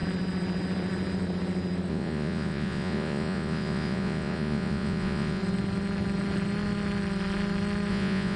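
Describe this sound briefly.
DJI F450 quadcopter's four electric motors and propellers buzzing in flight, a steady multi-tone whine close to the microphone.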